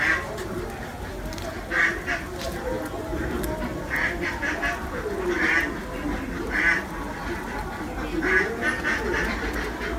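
Ducks quacking, short nasal calls every second or two.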